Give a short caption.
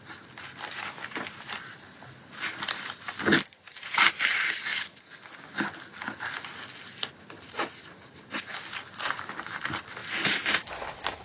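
Paper pages of a handmade journal rustling and scraping as they are handled, with scattered light clicks and scratches.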